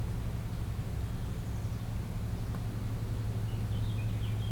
La Spezia province, Cinque Terre national park - trail 6 towards Volastra
on a mountain trail towards Volastra. hikers passing by occasionally. diesel engine of a ferry coming from the sea far away.
La Spezia, Italy, 5 September 2014